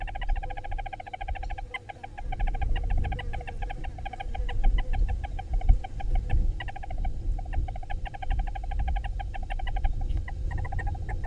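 Barn owls in a wooden nest box giving a fast, even chittering call of many short notes a second while the adult feeds the nestlings; the call breaks up and stops near the end. Under it are low scuffling rumbles from movement in the nest litter.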